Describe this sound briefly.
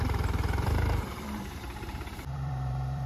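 New Holland 3630 tractor's diesel engine at full throttle, pulling hard in two loud surges with a brief dip between them.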